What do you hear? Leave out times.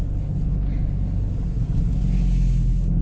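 BMW E46 320i straight-six engine and loud exhaust on the move, its pitch rising and falling through gear changes.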